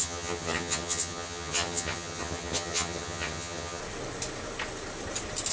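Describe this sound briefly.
Hand ratchet wrench clicking in short, irregular runs as a bolt on a truck's axle and suspension is turned, with scattered metal clinks of the tool.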